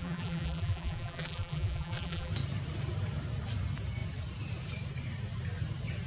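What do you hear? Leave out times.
A high-pitched insect call repeating in even pulses, over a steady low rumble.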